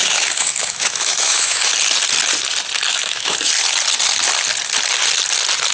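Clear plastic wrap being pulled off a new air filter and crumpled by hand, a dense continuous crinkling with a short pause near the end.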